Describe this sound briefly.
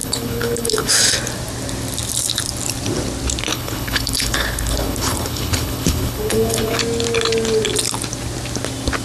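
Close-miked chewing of Indian sweets, with wet mouth sounds and many sharp smacks and clicks.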